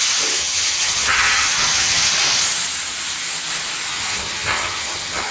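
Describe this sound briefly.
A steady, loud hiss.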